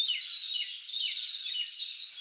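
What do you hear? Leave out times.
Songbirds chirping and trilling nonstop, high-pitched.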